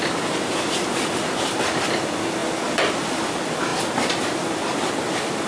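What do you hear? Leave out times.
Soft, faint strokes of a paintbrush laying acrylic paint on canvas over a steady background hiss.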